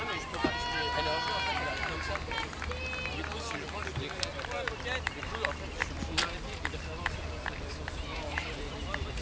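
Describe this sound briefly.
Indistinct voices of several people calling out and talking.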